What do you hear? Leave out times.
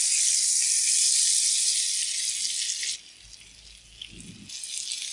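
Margarine dropped into a hot frying pan, sizzling loudly as it melts.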